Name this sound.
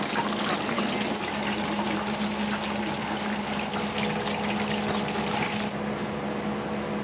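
water tap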